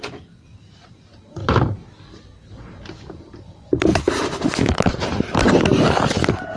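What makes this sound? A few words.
sewing machine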